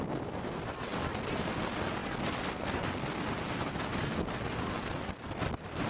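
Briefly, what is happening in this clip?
Strong hurricane wind buffeting the microphone, a loud steady rushing noise, with choppy bay surf breaking underneath.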